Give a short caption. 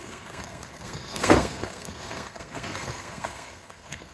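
A Särmä thermal cloak's fabric rustling and flapping as it is pulled down and shaken out to knock the snow off it.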